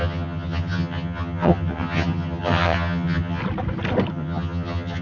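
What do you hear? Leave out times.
Water sloshing against a small fishing boat and wind on the microphone while a handline is hauled in over the side.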